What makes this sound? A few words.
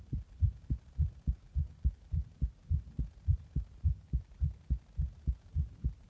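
heartbeat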